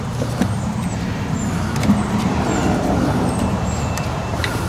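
A steady low background rumble with a few light clicks and taps as parts of a trolling motor are handled during disassembly.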